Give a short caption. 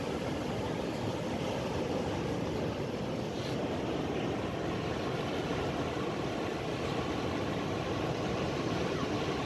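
Sea surf on a sandy shore: small waves breaking and washing up the beach in a steady rush.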